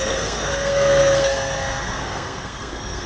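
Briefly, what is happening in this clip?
Electric RC model P-47 Thunderbolt flying past, its motor and propeller whining.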